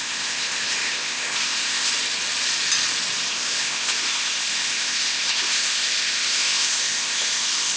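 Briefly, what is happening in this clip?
Sliced beef and onions sizzling in a small skillet with soy sauce.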